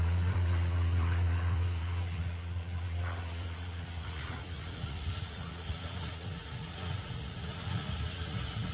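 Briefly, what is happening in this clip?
Single-engine high-wing light propeller aircraft flying overhead, its piston engine and propeller giving a loud, steady low drone.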